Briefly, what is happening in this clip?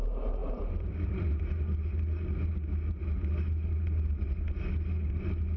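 Wind rushing over the microphone of a bicycle-mounted camera while riding a road bike at speed in a group, a loud steady rumble that shifts in strength a few times.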